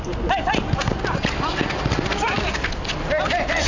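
Pitch-side sound of an amateur football match on artificial turf: players' distant shouts and calls over a scatter of sharp knocks and taps.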